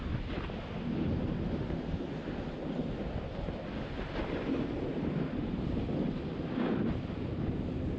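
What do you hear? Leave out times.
Wind rushing over an action camera's microphone while riding fast down a snow slope, with the continuous scrape and hiss of edges carving across packed snow.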